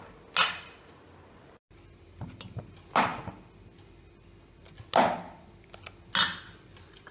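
Steel spoon clinking against the side of a steel mixing bowl while stirring runny chocolate cake batter: about five sharp clinks spread a second or two apart, with faint scraping between.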